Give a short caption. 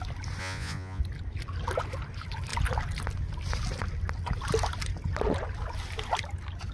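Water sloshing and trickling as a cast net is worked in a river and hauled out onto the mud. Scattered sharp clicks and knocks sit over a steady low rumble.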